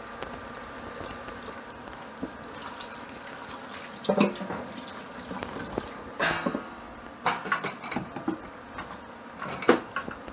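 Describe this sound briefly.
Kitchen tap running into a stainless steel sink while a wooden cutting board is washed.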